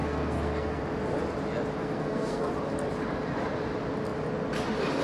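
Street ambience: steady traffic noise with a constant hum, and faint, indistinct men's voices talking, with a brief swell in the noise about four and a half seconds in.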